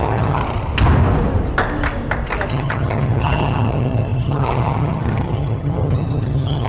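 Squash ball being struck and rebounding off the court walls during a rally: a string of sharp knocks and thuds, the loudest a little over half a second in, with short squeaks of shoes on the wooden floor.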